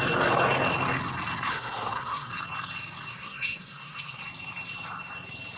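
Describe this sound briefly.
Insects calling in two steady high tones.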